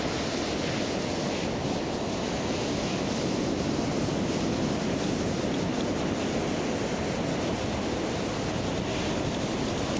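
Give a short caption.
Ocean surf breaking and washing up the beach, a steady loud rush of churning water.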